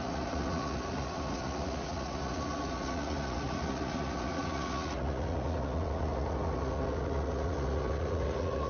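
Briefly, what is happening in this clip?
Wheat threshing machine running steadily.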